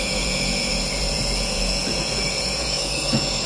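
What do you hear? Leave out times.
Compressor nebuliser running steadily, pumping air through the tubing to mist medicine at the mouthpiece: a constant machine hum with a high whine. Several short sharp clicks are scattered through it.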